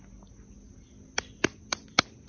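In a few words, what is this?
hand clap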